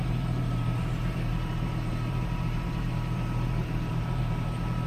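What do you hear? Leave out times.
Kubota L3560 tractor's four-cylinder diesel engine running steadily at constant speed while the tractor drives, heard from inside the cab.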